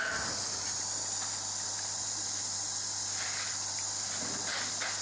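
Corrugated-metal shed door opened with a sharp knock and a short squeak just after the start, then two lighter knocks near the end as things are moved inside. Under it runs a steady high hiss and a faint low hum.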